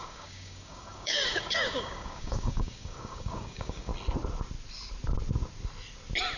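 Handling noise of a handheld microphone being passed from hand to hand: scattered bumps and knocks, the loudest thump about four and a half seconds in. Short bits of voice come through about half a second in and again near the end.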